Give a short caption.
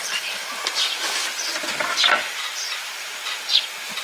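Scattered clicks, knocks and metallic clinks from handling a small stainless-steel bread oven, its door latch and baking plate.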